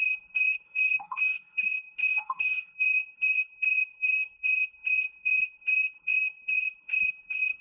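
DJI Mavic Air remote controller beeping steadily: one high, single-pitched beep repeated about three times a second. It is the controller's beep-beep-beep calibration error alert on start-up, cleared by running the remote controller calibration.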